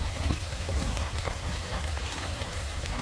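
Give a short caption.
Steady light rain falling on a road and ground: a soft hiss full of small drop ticks.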